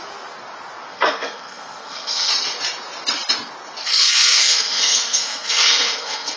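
Someone handling things while setting out cat food: a sharp click about a second in, then several bursts of rustling, the loudest about four seconds in.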